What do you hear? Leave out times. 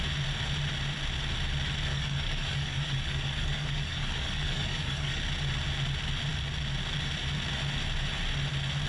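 Cessna 172SP's four-cylinder Lycoming engine and propeller droning steadily in cruise flight, heard from a camera mounted outside under the wing, with a constant rush of air.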